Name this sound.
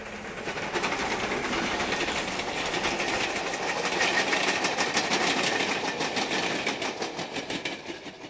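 steam locomotive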